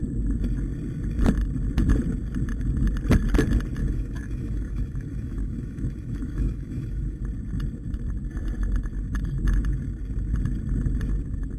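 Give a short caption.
Mountain bike riding over a dirt singletrack, heard from the moving bike: a steady low rumble of wind and tyres, with scattered clicks and knocks as it goes over bumps.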